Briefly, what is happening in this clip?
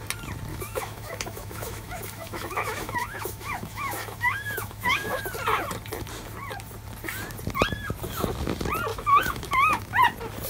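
Five-day-old Labrador retriever puppies squeaking and whimpering as they jostle to nurse at their mother: many short, high squeals that rise and fall in pitch.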